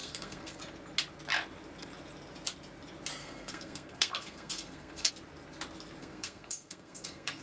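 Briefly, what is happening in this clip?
A conure's beak tapping and clicking against a clear acrylic and wood foraging toy as it picks food out. The clicks are short and irregular, scattered throughout, over a faint steady background hum.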